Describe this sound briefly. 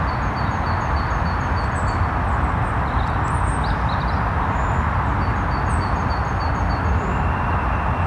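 Steady outdoor background hiss, with a small bird calling over it in several short runs of quick, evenly repeated high chirps.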